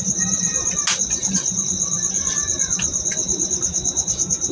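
Cricket chirping steadily, a fast-pulsing high-pitched trill, faint throughout. One sharp click about a second in.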